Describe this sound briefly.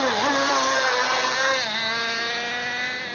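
Several radio-controlled tunnel-hull model racing boats running flat out together, their small high-revving engines whining.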